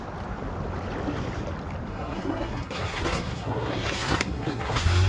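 Boots wading through a shallow, gravel-bottomed creek, water swishing and splashing around them with each step.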